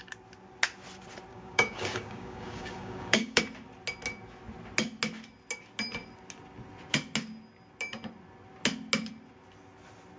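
Click-type torque wrench clicking off bolt after bolt as the ring gear bolts are brought to 50 foot-pounds on the first torque pass. Sharp metallic clicks, mostly in close pairs about a second apart, stopping near the end.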